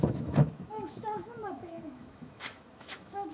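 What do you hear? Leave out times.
Stunt scooter's wheels and deck clattering on a ramp: a few single clicks.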